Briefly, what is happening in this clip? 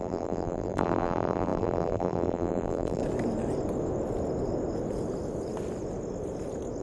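Night insects trilling steadily and high over a loud, even rushing noise.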